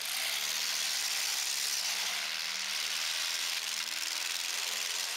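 Several four-cylinder compact demolition derby cars' engines running and revving together in a loud, steady din.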